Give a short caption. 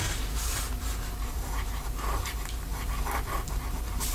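Geha 714 fountain pen with a steno nib writing on paper: faint, soft scratching of the nib in short strokes.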